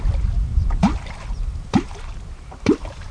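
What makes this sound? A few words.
catfish clonk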